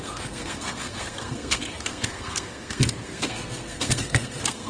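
Rubber eraser rubbed back and forth over a graphics card's gold edge-connector contacts to clean them: soft scratchy rubbing with small clicks and taps.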